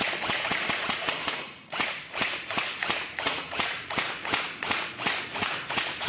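Electric airsoft rifle (AUG type) firing a rapid stream of shots, with a short pause about one and a half seconds in. BBs strike the foam pool noodle and the granite table top.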